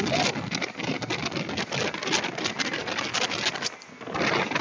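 Speedboat running at speed over open sea, its motor and rushing water buried under heavy wind buffeting on the phone's microphone. The level dips briefly about four seconds in.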